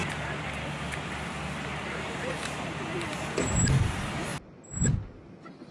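A vehicle engine running steadily under outdoor street noise and faint voices, with a loud low thump about three and a half seconds in. The sound cuts off suddenly a little later, and another low thump follows.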